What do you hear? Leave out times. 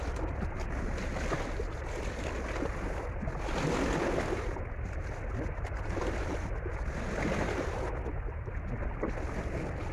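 Wind rumbling steadily on the microphone over water washing against rocks.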